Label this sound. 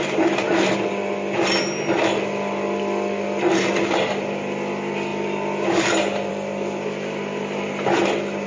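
sewing machine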